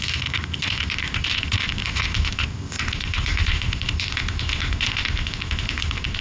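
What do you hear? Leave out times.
Continuous typing on a gasket-mounted Boop65 65% mechanical keyboard with Gateron Black Ink V2 linear switches and Durock V2 stabilizers, its case filled with poly-fill instead of case foam.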